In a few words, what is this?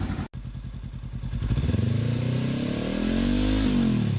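motorcycle exhaust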